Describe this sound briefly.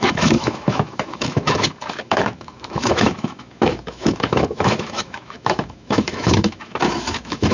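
A sealed cardboard case of trading-card hobby boxes being opened and unpacked by hand: repeated tearing, crinkling and scraping of cardboard and wrapping.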